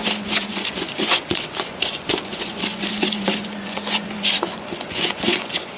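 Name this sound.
battery foil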